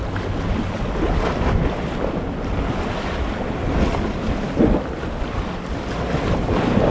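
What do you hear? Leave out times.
Gentle sea waves lapping over a rocky shore.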